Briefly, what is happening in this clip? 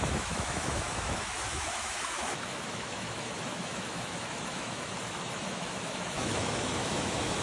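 Swollen mountain stream rushing in white water over rocks and small falls.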